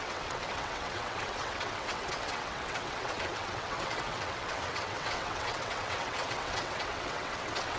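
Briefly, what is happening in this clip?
Steady rain falling: an even hiss with faint ticks of single drops.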